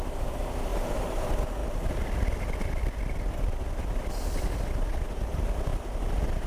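Motorcycle under way at road speed: the engine running steadily under a heavy, even rush of wind on the microphone.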